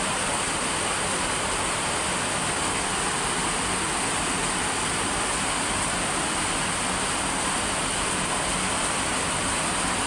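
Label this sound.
rain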